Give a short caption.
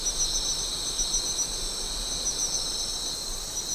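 Chorus of insects trilling, several steady high-pitched trills layered together.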